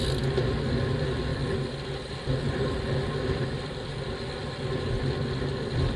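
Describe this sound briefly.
Steady wind and road noise from a bicycle rolling at about 24 km/h, heard through a bike-mounted camera's microphone.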